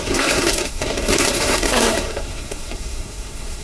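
Crinkling and rustling of packaging being handled, strongest in the first two seconds and then fading.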